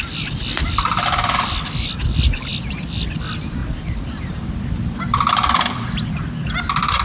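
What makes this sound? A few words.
bird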